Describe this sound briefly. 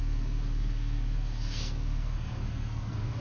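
2007 GMC Acadia's V6 running, a steady low rumble.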